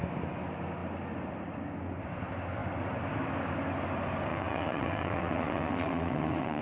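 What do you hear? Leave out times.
Heavy diesel trucks, a Hino 22-wheeler container truck among them, driving past on a highway.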